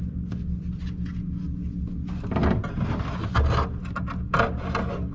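Cut-out steel floor pan being shuffled into a car's spare-tire well by hand: irregular scraping, rubbing and light knocks of sheet metal, busier from about halfway through, over a steady low hum.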